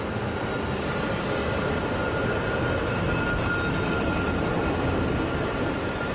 Bus Tunnel - Bus Tunnel #1
Running underneath downtown Seattle is a commuter bus tunnel, allowing Metro to bypass downtown traffic. The 1.3 mile $455 million tunnel is finished entirely in expensive Italian marble, thanks to a cozy arrangement between the contractors and city managers. It presents a reverberant sound portrait of mass transit at work.
Major elements:
* Electric busses coming and going (some switching to diesel on the way out)
* Commuters transferring on and off and between busses
* Elevator (with bell) to street level
* Loose manhole cover that everybody seems to step on